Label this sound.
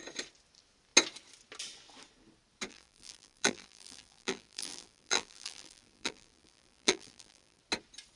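knocking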